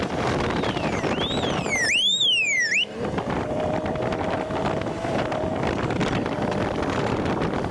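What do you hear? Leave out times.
A vehicle engine running steadily under heavy wind and open-air noise.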